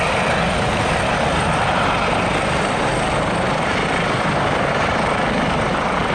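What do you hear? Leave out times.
Airbus H145 twin-turbine helicopter hovering low: steady, loud rotor and turbine noise with the hiss of its Fenestron ducted tail rotor, holding much the same level throughout.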